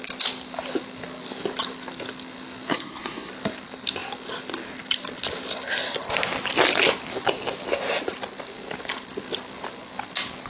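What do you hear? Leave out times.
Close-up mukbang eating sounds: a woman chewing and biting food eaten by hand, with many short mouth clicks and crunches.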